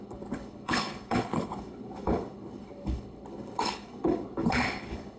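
Metal spoon stirring coleslaw in a stainless steel bowl: irregular clinks and scrapes of the spoon against the bowl's side, with soft rustles of shredded cabbage between.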